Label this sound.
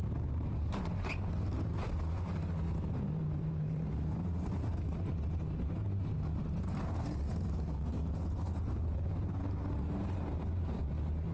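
car engine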